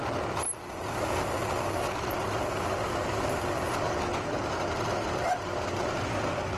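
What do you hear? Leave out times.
Milling machine spindle running steadily while a drill bores a cross hole through a small machined nut clamped horizontally in a collet block.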